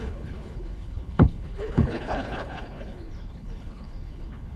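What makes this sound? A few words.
suitcase latch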